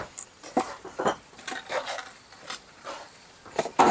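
Bricklaying on top of a brick wall: irregular clinks and knocks as bricks are set and tapped down into mortar, with a louder, longer scraping sound near the end.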